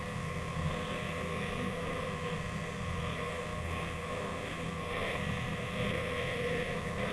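Steady, loud rushing drone of a vehicle moving along a road, wind and ride noise on a low-quality camera microphone, unchanging throughout.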